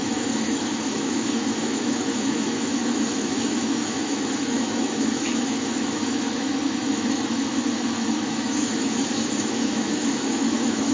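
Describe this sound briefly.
Tap water running steadily into a bathroom washbasin while hands wash in it and scoop water up to the face.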